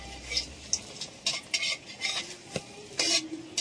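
A jackfruit batter fritter deep-frying in hot oil in a metal wok, with a steady high sizzle. A metal spatula turns and presses it, giving repeated short surges of sizzle and scraping against the pan; the loudest come a little after three seconds.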